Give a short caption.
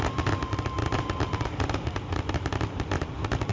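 Fireworks finale barrage: a dense, rapid volley of bangs and crackling over a continuous low rumble.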